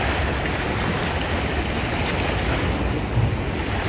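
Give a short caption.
Sea waves washing against the rocky shore, a steady rush, with wind rumbling on the microphone.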